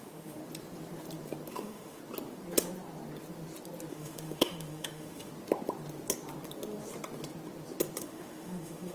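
Soft, scattered clicks and small mouth smacks from a person signing close to the microphone, hands tapping and brushing and lips moving without voice, over a steady low hum. The sharpest clicks come just under three seconds in and just under five seconds in.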